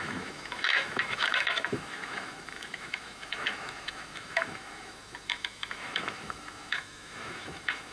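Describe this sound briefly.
Small irregular clicks and scrapes of a screwdriver tightening wires into the screw terminal block of a garage-door safety photocell's plastic housing.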